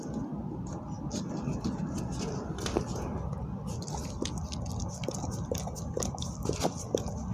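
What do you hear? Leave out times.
A black dog's mouth and muzzle close to the microphone, making a run of soft, irregular wet clicks like licking or chewing, with faint rustling.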